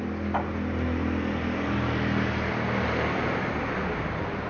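A motor vehicle going by on the road, its engine and tyre noise swelling through the middle and easing off, over a steady low hum. A single sharp click just after the start.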